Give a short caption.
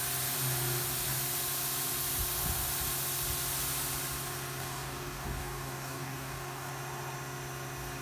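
Futura Millennium touchless in-bay car wash running over a car: a steady pump and motor hum under the hiss of high-pressure spray.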